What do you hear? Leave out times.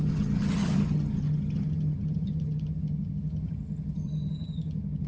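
Diesel engine of a London bus heard from inside the saloon, a loud drone that the title likens to a motorbike.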